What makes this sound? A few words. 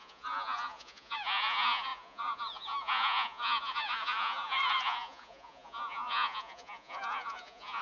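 waterfowl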